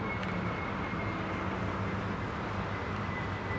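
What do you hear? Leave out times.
Ferrari F430's V8, with a Capristo exhaust and test pipes, idling with a steady, even low note.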